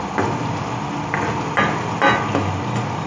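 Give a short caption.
Metal spoon stirring cabbage and string beans cooking in coconut milk in an aluminium wok, with a few sharp clinks of the spoon against the pan.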